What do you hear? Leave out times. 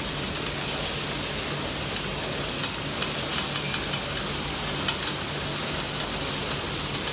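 Hard candies clattering on the rotating stainless feed disc of an MWCA Mini Wrap candy wrapping machine, a dense rattle of many small clicks, with the machine's motors running beneath.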